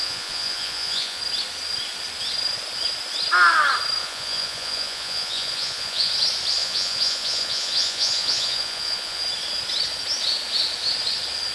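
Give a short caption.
Birds calling outdoors: small birds give short high chirps throughout.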